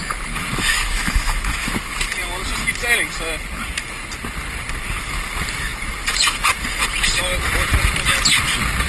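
Wind rumbling on the microphone and water rushing along a Hobie catamaran's hulls under sail, with faint voices in the background and a few short sharp noises about six seconds in.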